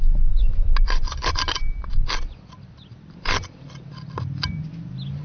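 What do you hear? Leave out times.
A digging tool scraping and rasping through soil to unearth an iron target.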